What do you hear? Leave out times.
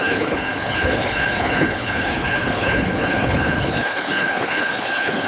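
Cars of a CN intermodal freight train rolling past a level crossing, wheels clattering over the rail joints, with a steady high-pitched ringing tone throughout.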